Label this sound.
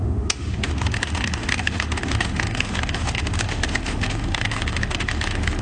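keyboard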